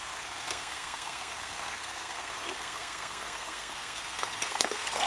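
Small woodland waterfall and stream running steadily, with a few sharp splashes about four and a half seconds in as a retriever wades through the falling water.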